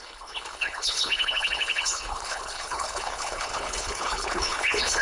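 Birds chirping over a gentle trickle of running water, with a quick high trill about one and a half seconds in and a short rising chirp near the end.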